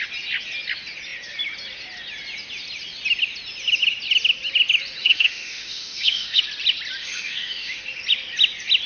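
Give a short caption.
Several songbirds singing at once: overlapping chirps, whistles and short phrases.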